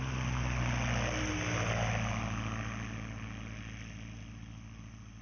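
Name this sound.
ultralight aircraft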